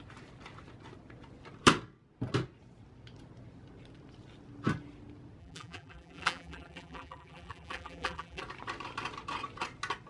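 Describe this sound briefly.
Phillips screwdriver driving small screws into a metal drive caddy holding a 2.5-inch solid state drive, with light metallic clicks, fast runs of small ticks and clinks from the sheet-metal caddy being handled.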